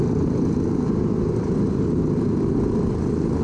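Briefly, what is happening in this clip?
Vintage Jawa motorcycle engine running under way, heard from the bike itself as a steady low drone.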